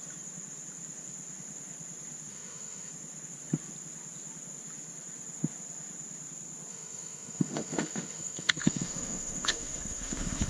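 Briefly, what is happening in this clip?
Kayak paddling: irregular paddle strokes splashing and dripping in the water, with a few sharp knocks of the paddle against the plastic hull.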